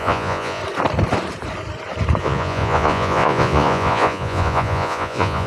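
Mountain bike rattling down a rough dirt trail: a steady rumble of tyres on dirt and rocks, broken by frequent sharp clacks from the chain and frame on the bumps.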